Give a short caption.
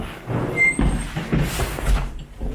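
Stairwell and entrance doors being opened and pushed through.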